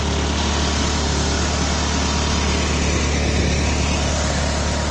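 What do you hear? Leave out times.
Engine-driven threshing machine running steadily as it crushes finger millet, with a constant low engine hum under a noisy rattle.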